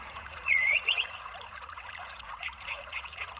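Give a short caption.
Orange-headed thrush calls over a steady rush of flowing water.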